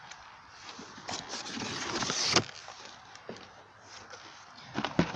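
Packaging being handled as a cardboard shipping box is opened: a rustling, scraping noise builds for about a second and stops abruptly about two and a half seconds in, followed by a few light knocks near the end.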